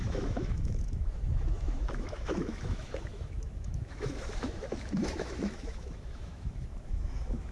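Wind buffeting the microphone with a steady low rumble, and a hooked rainbow trout splashing and thrashing at the water's surface in short bursts while it is played on the line.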